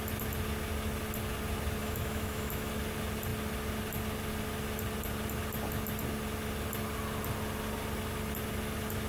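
Steady low electrical hum with faint, irregular ticking of a computer mouse scroll wheel.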